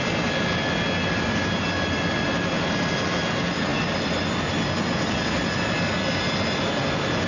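Chinese traditional orchestra playing a loud, dense, noise-like sustained mass of sound, with a few high held tones threaded through it and no clear beat.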